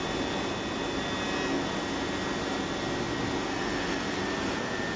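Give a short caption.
Southeastern Class 375 Electrostar electric multiple unit standing at the platform, its onboard equipment giving a steady hum and rush of air with a few high held tones.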